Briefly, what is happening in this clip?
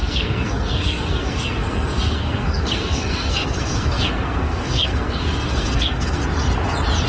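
House sparrows chirping: a steady run of short, high chirps throughout.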